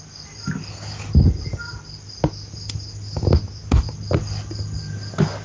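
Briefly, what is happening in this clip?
Steady high-pitched insect chirring with a faint low hum beneath, broken by scattered light clicks and taps from hand work at a wooden table.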